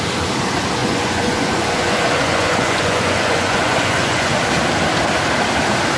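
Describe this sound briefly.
Fast, shallow rainforest stream rushing white over rocks and boulders. It is a steady rushing that grows gradually louder as the stream is approached.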